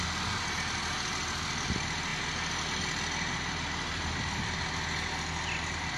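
A motor vehicle engine idling with a steady low rumble, over the constant hum of street traffic.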